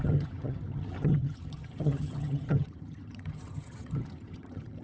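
Hook set and fight with a bass from a fishing kayak: handling noise with two loud knocks about a second and a half apart, then a low steady hum as the reel is wound in.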